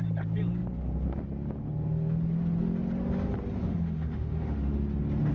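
K20/K24 four-cylinder in an Acura Integra, heard from inside the cabin, pulling under acceleration: its pitch climbs, drops back about three and a half seconds in as it shifts up, then climbs again.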